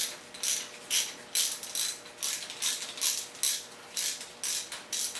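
Hand socket ratchet clicking in short runs, about twice a second, as it is swung back and forth to loosen the rocker arm retaining bolts on a diesel cylinder head.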